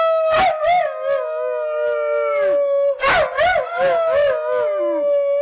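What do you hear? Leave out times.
East European Shepherd puppy howling along in a string of short, wavering howls, repeated several times, over a long, steady note that falls slowly in pitch.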